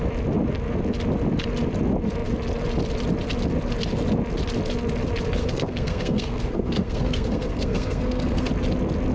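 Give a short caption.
Wind rushing over the microphone of a camera on a moving bicycle, mixed with the rolling rumble of the ride. Through it runs a steady low hum, and short clicks and rattles come throughout.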